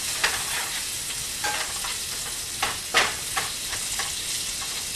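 Chopped prosciutto and onion sizzling in butter in a frying pan, with a steady frying hiss. A spatula stirs and scrapes across the pan several times, the loudest stroke about three seconds in.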